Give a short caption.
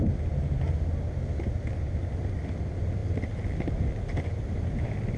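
Skateboard wheels rolling on a concrete sidewalk: a steady low rumble, with a light click now and then as the wheels cross the joints between slabs.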